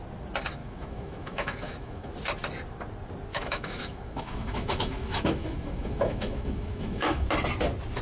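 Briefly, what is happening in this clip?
A kitchen knife slicing through a log of soft dough.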